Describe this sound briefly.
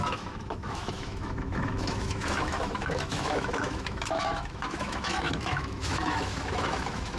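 Empty aluminium cans and plastic bottles clinking, rattling and crinkling as they are handled in a wire shopping trolley and pushed into a reverse vending machine, with many short knocks throughout. A steady low hum runs underneath.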